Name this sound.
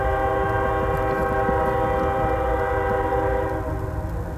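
train horn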